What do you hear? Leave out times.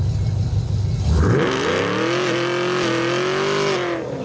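Drag race car engines launching and accelerating hard, the engine note climbing in pitch and dropping back at each gear change, in two separate runs that each cut off sharply.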